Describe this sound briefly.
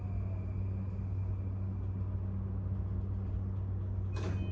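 Inside an E235-1000 series commuter train car: a steady low electrical hum.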